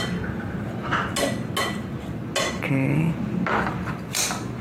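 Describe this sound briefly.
Metal kitchen tongs clinking and knocking against a metal pot as chunks of root are set into it.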